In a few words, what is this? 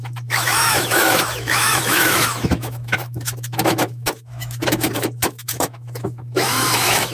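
electric drill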